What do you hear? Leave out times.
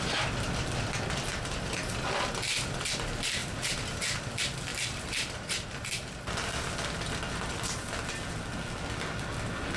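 Propane disc cooker's burner running, with fish cooking in lemon and lime juice on foil.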